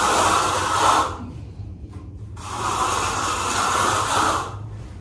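Hand trowel scraping across the surface of freshly poured, still-wet concrete in two long, steady strokes, followed by a couple of faint clicks near the end.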